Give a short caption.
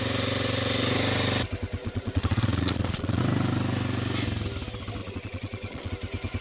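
Quad bike (ATV) engine running steadily.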